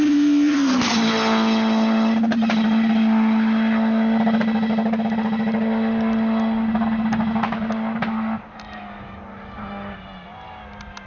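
Rally car engine running hard at high, steady revs. Its pitch drops once about half a second in, then holds level, with a few sharp ticks over it. It turns clearly quieter near the end.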